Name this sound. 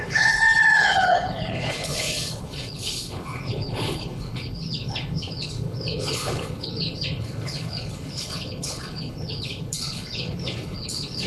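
rooster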